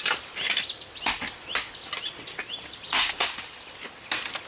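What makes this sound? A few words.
tool strikes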